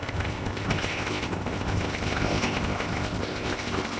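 Wind buffeting a phone's microphone: a steady, uneven rumbling noise.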